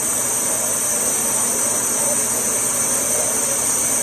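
OMAX ProtoMax abrasive waterjet cutting steel plate: a steady, high-pitched hiss from the jet with a steady low hum beneath.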